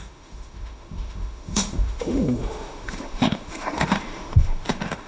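Horse chewing a carrot close to the microphone: scattered crunching clicks and knocks, the sharpest a little under two seconds in and a dull thump near the end.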